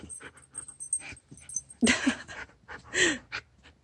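A husky gives two short whining calls about a second apart, each falling in pitch, during muzzle training. Light clicks and scuffling come before the calls.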